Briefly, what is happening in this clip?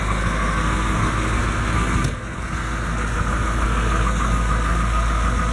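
International DV550 9.0L diesel engine of a 1986 International S1700 truck idling steadily.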